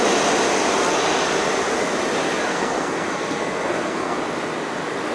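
Steady rushing noise beside a stopped R32 subway train at a station platform, easing slightly toward the end.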